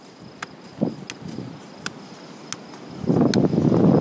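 Wind buffeting a phone microphone outdoors, swelling into a loud rumble about three seconds in. A few sharp, irregularly spaced taps come through it.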